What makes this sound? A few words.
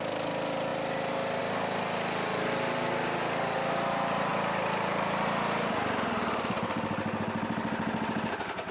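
lawn tractor engine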